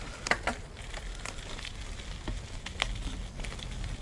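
Mountain bike tyres rolling over a dirt trail, with irregular crackles and ticks of twigs and grit under the wheels and a couple of sharper clicks near the end.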